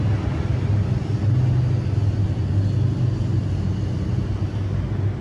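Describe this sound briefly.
Steady low rumble of motor traffic.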